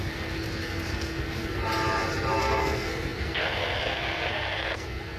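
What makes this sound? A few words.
train horn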